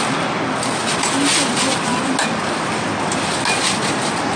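A cleaver chopping into a fresh green coconut: three sharp chops about a second and a quarter apart.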